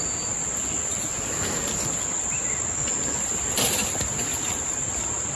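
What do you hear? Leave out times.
Insects singing in a steady, unbroken high-pitched drone.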